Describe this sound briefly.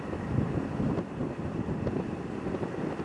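Passenger train running on the track, heard from inside the carriage: a steady rumble and rattle of the wheels on the rails.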